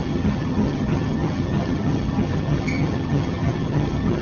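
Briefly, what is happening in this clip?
Treadmill in use: footfalls land on the moving belt in a steady, even rhythm, over the continuous whir of the treadmill's motor and belt.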